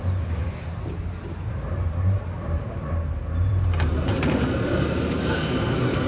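Low steady engine rumble. About three and a half seconds in, a few sharp clicks and a brighter clatter of handling come in.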